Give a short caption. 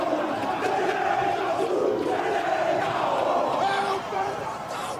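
Chiefs rugby players performing a haka: many men's voices chanting and shouting in unison in loud, held phrases, over crowd noise.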